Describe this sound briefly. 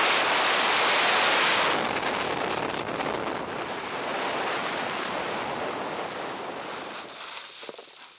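Freefall wind rushing over a helmet camera's microphone, loud and steady.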